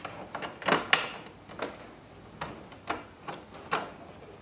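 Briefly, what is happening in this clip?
Red plastic trim removal tool prising at the plastic trim behind the inside door handle of a Toyota LandCruiser 200 Series rear door.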